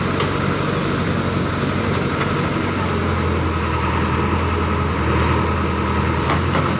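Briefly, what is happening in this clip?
JCB 3DX backhoe loader's diesel engine running steadily under load as the backhoe digs and dumps soil.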